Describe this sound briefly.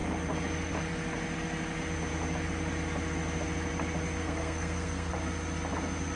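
ABG Titan 111 asphalt paver's diesel engine running steadily at an even speed, with a constant clatter of clicks and rattles and a thin, steady high whine over it.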